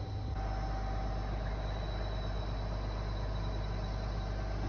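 Truck-mounted crane's diesel engine running steadily under load, a deep hum with a thin steady whine above it. It steps up slightly just under half a second in.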